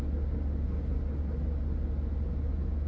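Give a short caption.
Steady low rumble of a car driving along the road: engine and road noise with a steady hum above it, unchanging throughout.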